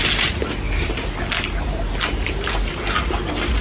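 People chewing and eating food with their hands: scattered short clicks and mouth sounds, with a brief hissing rustle at the start.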